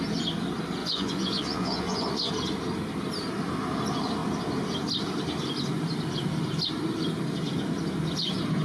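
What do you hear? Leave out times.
Small birds chirping.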